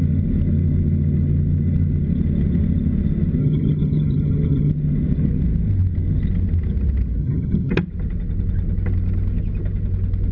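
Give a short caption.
Snowmobile engine running.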